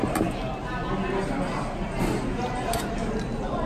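Restaurant background chatter, with two sharp clinks of a metal ladle against a stainless steel soup pot: one just after the start and one near three seconds in.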